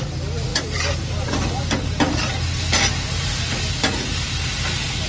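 Metal spatula scraping and chopping raw meat on a hot steel flat-top griddle while the meat sizzles. Several sharp clacks of the blade on the plate come at uneven intervals.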